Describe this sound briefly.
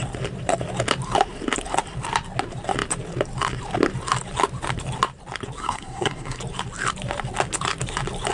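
A piece of baked clay pot being bitten and chewed: many sharp, crisp crunches in quick succession, over a steady low hum.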